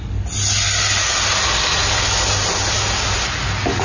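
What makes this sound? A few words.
pan sizzle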